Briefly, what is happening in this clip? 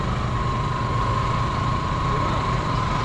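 Motorcycle engine running at low speed as the bike crawls over a rocky dirt track, a steady pulsing low rumble.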